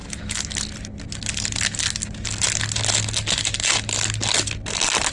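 Foil trading-card pack wrapper crinkling and tearing as it is pulled open by hand. The crackling grows louder through the second half, with the sharpest crackles about four seconds in.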